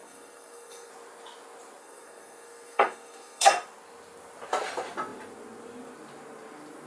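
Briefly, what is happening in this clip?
Dishes and metal cutlery clinking and clattering.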